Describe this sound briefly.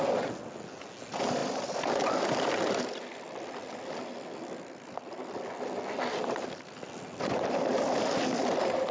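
Downhill mountain bike riding a rough dirt trail.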